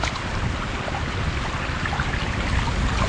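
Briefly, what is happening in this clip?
Shallow floodwater running across a paved road in a steady rush.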